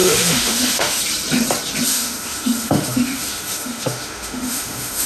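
Kitchen sounds: a steady hiss with four sharp clinks of utensils spread through.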